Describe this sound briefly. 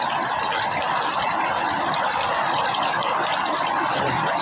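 Flowing river water: a steady, even rush with no breaks.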